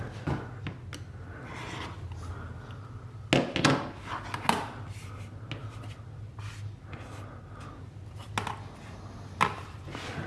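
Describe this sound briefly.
Rotary cutter, acrylic Tucker Trimmer ruler and fabric pieces handled on a cutting mat while trimming half-square triangles: scattered clicks, knocks and rubbing.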